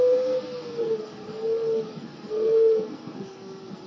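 Power wheelchair drive motors whining in three short spurts, each a thin, slightly wavering tone, as the chair is nudged with its joystick. The spurts are followed by fainter, lower blips.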